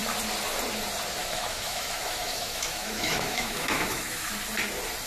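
Kachuri deep-frying in hot oil in a kadai, with a steady sizzle. A perforated steel skimmer taps against the pan three times, a little after halfway through.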